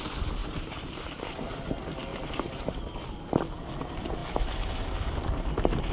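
Fat-tyre e-bike riding over a snowy trail: steady wind rumble on the microphone with scattered knocks and rattles as the bike goes over bumps.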